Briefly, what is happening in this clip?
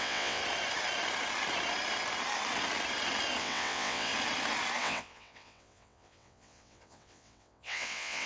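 SeeSii 12-inch 21 V cordless battery chainsaw cutting a dead, dry spruce log, run in three separate cuts.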